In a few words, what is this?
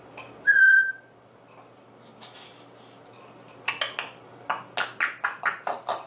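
parrot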